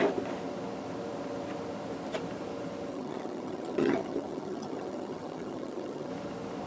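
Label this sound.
hands on table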